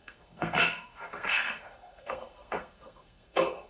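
Light clicks and knocks of a power plug and cable being handled: the induction cooker's plug is pulled from a wall socket and brought to a small power inverter. The two sharpest clicks come about a second in and near the end, with a soft rustle between.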